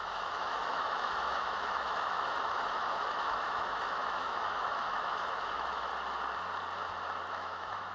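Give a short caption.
Audience applauding.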